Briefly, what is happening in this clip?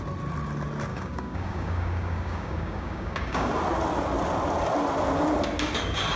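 Skateboard wheels rolling over rough concrete, with sharp clacks of the board popping and landing.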